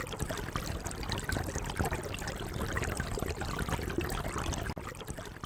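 Water of a small river trickling and rippling over stones, a dense steady rush full of small splashes and crackles, fading out near the end.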